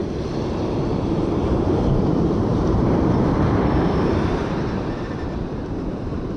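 Rushing noise of storm surf and wind on the beach. It swells to its loudest about halfway through, then eases off.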